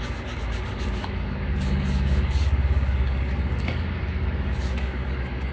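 A wooden-handled ink blending tool rubs along the edges of paper and cardstock, and the paper pieces are handled and set down with small rustles and taps. Under it runs a steady low hum that grows louder about one and a half seconds in.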